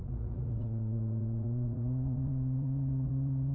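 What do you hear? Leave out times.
Mazda FC RX-7's 13B rotary engine under way.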